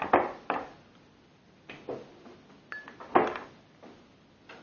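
The speed selector dial on a CVA Mk.1A metal lathe's headstock cover being turned by hand, giving a handful of separate clicks and clunks. The loudest come about a third of a second in and about three and a half seconds in.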